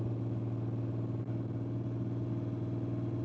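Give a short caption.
Cammed 5.3-litre LS V8 in a Ford Ranger, heard from inside the cab while cruising through its side-exit exhaust.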